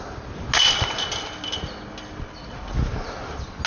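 Two metallic jangles, about half a second in and again near the end, each ringing on briefly: discs striking the chains of a disc golf basket.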